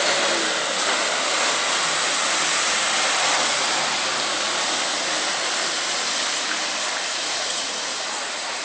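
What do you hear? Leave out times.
Street traffic on wet asphalt: city buses and cars driving past, engines running under a steady hiss of tyres on the wet road.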